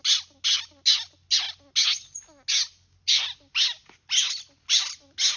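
A baby monkey crying in a rapid run of short, shrill squeaks, a little over two a second, with a longer high squeal near the end.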